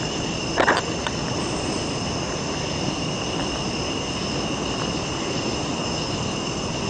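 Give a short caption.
Steady chorus of crickets and other night insects, several high even trills, over a low rustling noise.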